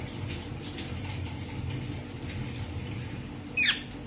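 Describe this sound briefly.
Green parakeet calling in short bouts.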